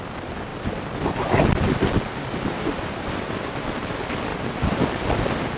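Steady hiss of a noisy microphone, with a louder, muffled rustle of handling or breath noise about one and a half seconds in.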